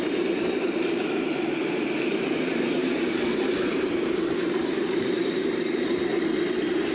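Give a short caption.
Axial SCX10 Jeep Cherokee RC crawler's electric motor and gearbox whining steadily as it crawls slowly over rocks.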